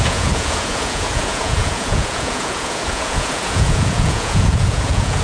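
Wind buffeting the microphone in irregular low gusts, strongest about three and a half to four and a half seconds in, over a steady rushing hiss.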